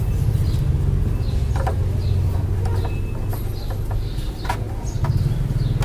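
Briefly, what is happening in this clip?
Birds chirping now and then in the background, with a few light metallic clicks of a wrench working a small bolt, over a low steady hum.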